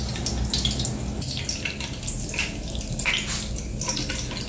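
Pork lard melting in a hot non-stick pot, with quiet, irregular small crackles and pops.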